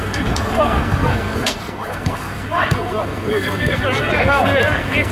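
Football players shouting to each other across an outdoor pitch, with a sharp thud of a ball being kicked about one and a half seconds in.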